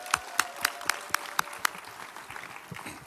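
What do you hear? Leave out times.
Light applause from a congregation.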